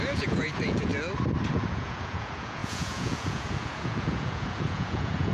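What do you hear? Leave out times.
City street traffic: vehicles running and passing close by.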